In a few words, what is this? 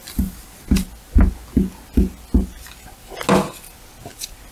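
glue stick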